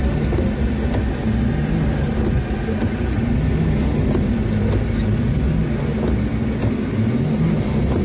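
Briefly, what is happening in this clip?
A car's engine running and a steady low road rumble, heard from inside the cabin while driving.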